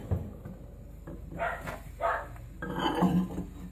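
A microwave oven door swinging open, with a short knock just after the start. A few short, faint noises follow.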